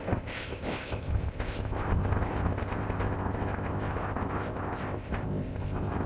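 Train running at speed, heard from inside the carriage: a steady low rumble and rattle of wheels on the rails, with wind buffeting the microphone.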